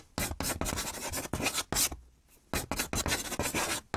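Chalk writing on a blackboard: a quick run of sharp scratchy strokes, with a short pause about two seconds in.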